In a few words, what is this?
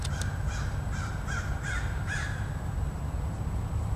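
crow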